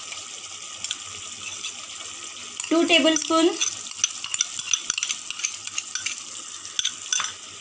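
Masala gravy sizzling in a kadai with fresh curd just added, and a slotted steel spoon stirring and clicking against the pan from about two and a half seconds in. A brief voice-like sound comes about two and a half seconds in.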